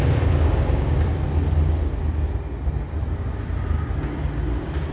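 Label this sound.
vehicle engine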